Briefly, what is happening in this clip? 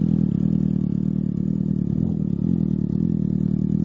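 Yamaha R6 inline-four with a Leo Vince full exhaust (stainless headers, titanium slip-on) running steadily at low revs.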